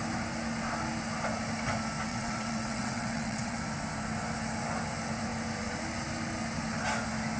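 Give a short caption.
Hitachi crawler excavator's diesel engine running steadily under work, with a high hydraulic whine that comes and goes. A few sharp knocks stand out.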